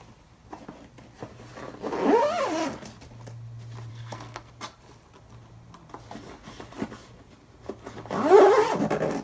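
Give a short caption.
Zipper of an Alienware Vindicator 2.0 laptop backpack being pulled along its track in several separate runs, each with a quick sweep in pitch.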